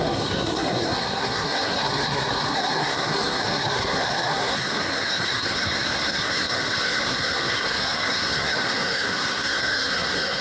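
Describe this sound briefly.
Fat bike riding along asphalt.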